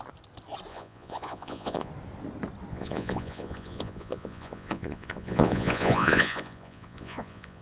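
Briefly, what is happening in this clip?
A plastic Pelican kayak being paddled: irregular paddle strokes and water swishing.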